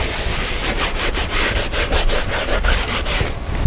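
A damp paper towel rubbing acrylic paint onto a stretched canvas in quick back-and-forth strokes, with a soft low thump near the end.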